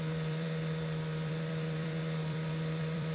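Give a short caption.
1975 Evinrude 9.9 hp two-cylinder two-stroke outboard running at steady speed under way, a constant drone that does not change in pitch.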